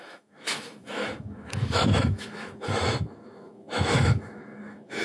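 A person breathing and gasping close to the microphone: about six short breaths with quiet gaps between, the loudest about one and a half seconds in.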